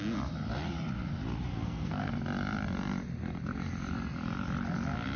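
Motocross dirt bike engines revving hard as several riders race past through a turn.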